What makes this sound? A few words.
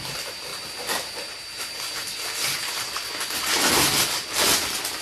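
plastic bag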